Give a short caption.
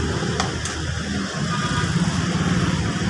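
A steady low motor rumble.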